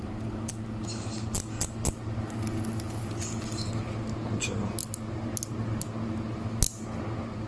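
Daiwa Magforce magnetic brake dial on a baitcasting reel being turned by thumb, giving a scattered series of light clicks as it steps between detent positions. The dial now holds its setting instead of springing back, its loose detent spring having been repaired.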